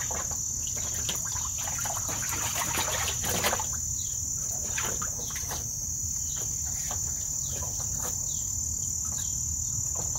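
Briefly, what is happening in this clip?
A steady, high-pitched insect chorus.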